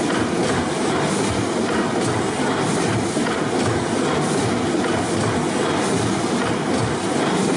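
600 HP Snow pipeline compressor engine, a large four-stroke double-acting gas engine, running steadily in its engine room: a continuous mechanical din with regular sharp clicks from the engine's working parts.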